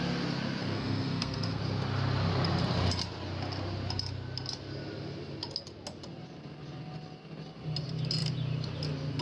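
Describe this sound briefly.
An engine-like hum that swells and dips, with light metallic clinks of steel bolts being fitted into a flywheel puller on the magneto rotor.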